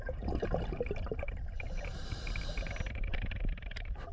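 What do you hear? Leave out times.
Scuba diver breathing underwater on an open-circuit regulator.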